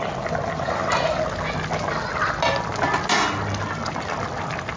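A metal pot lid sliding off and clinking a few times against the rim of the pot, over the low bubbling of a simmering fish curry.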